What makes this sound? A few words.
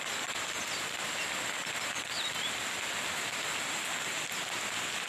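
rain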